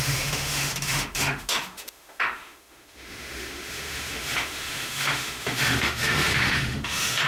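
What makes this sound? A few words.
tape measure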